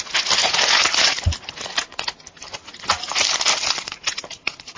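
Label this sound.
plastic sheet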